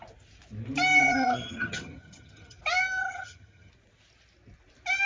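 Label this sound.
cat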